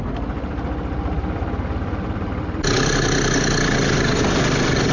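Tractor engine running under load while a rotary tiller churns soil, with a fast even pulsing from the engine. About three seconds in it cuts abruptly to a louder tractor engine running on the road.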